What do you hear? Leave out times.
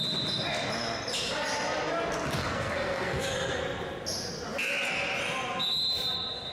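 Basketball game sounds in a gym: a ball dribbling on the hardwood court, with sneakers squeaking and players and spectators talking, all echoing in the hall.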